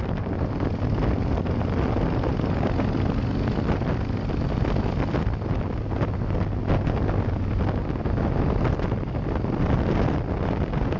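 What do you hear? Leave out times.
Heavy wind buffeting on a GoPro microphone from a Harley-Davidson motorcycle at highway speed, with the V-twin engine humming steadily underneath.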